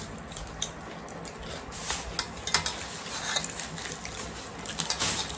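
Close-up eating sounds of bhature and chole eaten by hand: chewing, puffy fried bread being torn, and fingers scooping curry from steel bowls and plates. These give scattered small clicks and crackles, with a sharper tap about two and a half seconds in and another near the end.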